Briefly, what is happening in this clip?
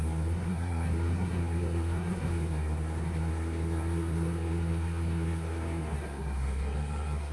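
Komatsu WA250-5 wheel loader's diesel engine running under load, its pitch rising and falling as it digs into and works a sand pile.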